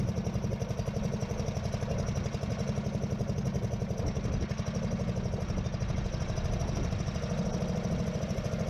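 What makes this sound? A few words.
tractor engine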